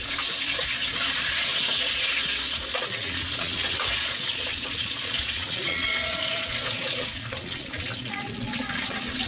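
Chicken wings sizzling in hot chili-garlic butter sauce in a frying pan as they are stirred and tossed with a spatula. There is a steady frying hiss, with a few sharp scrapes and knocks of the utensil against the pan.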